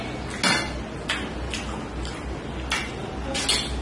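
A hand mixing rice and curry on a stainless steel plate, with a few sharp clinks against the metal. The loudest clink comes about half a second in, and softer ones are spread through the rest.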